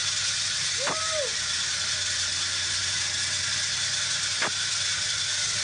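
Dodge B200 Tradesman van's engine running steadily on its newly fitted carburetor, heard from inside the cab while the van drives slowly. There is a short hiss just after the start, a brief squeak that rises and falls about a second in, and a click about four seconds in.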